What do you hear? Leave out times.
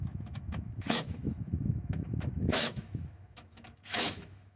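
Sharp clicks and knocks, about a dozen spread irregularly, from parts and tools being handled inside a car door during reassembly. Underneath is a low steady hum.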